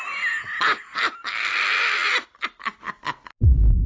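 A man's high-pitched, wheezing, screechy laugh that breaks into short separate bursts of laughter. A sudden loud low rumble cuts in near the end.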